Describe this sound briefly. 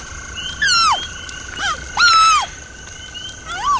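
Night jungle ambience: steady insect drones and rapid chirping under frog-like calls, with repeated whistled calls that drop sharply in pitch.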